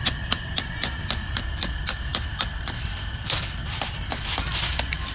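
A quick, regular series of sharp light knocks, about four a second, for about four and a half seconds, with one louder knock about three and a half seconds in.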